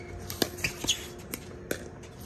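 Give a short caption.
Pickleball rally: paddles striking the plastic ball, with ball bounces on the hard court, heard as sharp pops.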